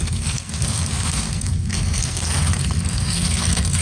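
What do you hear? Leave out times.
Dry grass and dead leaves rustling and crackling in irregular bursts as a hand pushes through them, reaching for a bird hidden at the base of the clump.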